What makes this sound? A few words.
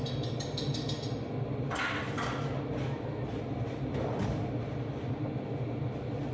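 kitchenware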